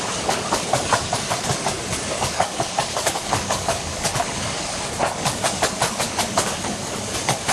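Workshop clatter: quick, uneven knocks and clicks, several a second, over a steady hiss.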